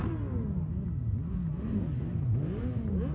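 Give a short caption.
Motorcycle engines passing close by in a slow procession.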